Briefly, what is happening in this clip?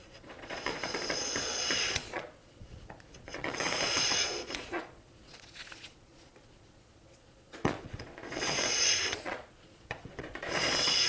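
Harbor Freight No. 33 bench plane shaving the face grain of a poplar board.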